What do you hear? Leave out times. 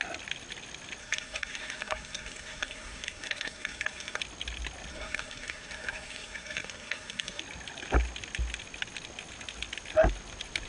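Underwater ambience picked up through a camera housing: a low hiss with scattered sharp clicks and several dull knocks and thumps.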